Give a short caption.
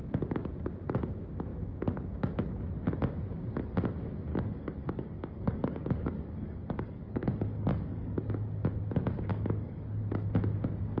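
Aerial fireworks display.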